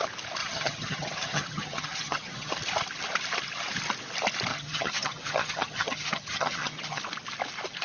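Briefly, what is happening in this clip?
Dogs walking and trotting through shallow water, their paws making a run of small, irregular splashes.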